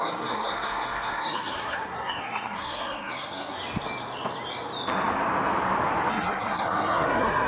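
Small birds chirping in quick runs of high notes over a steady outdoor hiss, with a couple of light clicks as wooden fruit skewers are set down on a metal grill grate.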